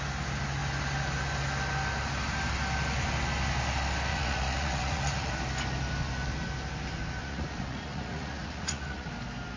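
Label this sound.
excavator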